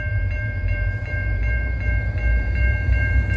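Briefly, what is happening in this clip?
Freight hopper wagons rolling past on the rails with a steady rumble and clatter. After a cut, a diesel locomotive's horn sounds in two blasts.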